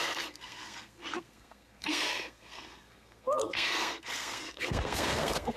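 A boy's loud breaths and gasps right at a phone's microphone, several separate bursts of breath. A short rising voiced sound comes about three and a half seconds in, and the loudest breath blast comes near the end.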